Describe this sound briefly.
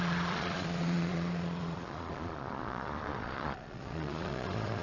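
1990s Ford F-150 pickup's engine and exhaust accelerating.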